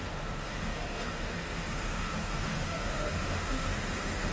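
Welsh Highland Railway Garrett steam locomotive No. 138 standing with steam up, hissing steadily.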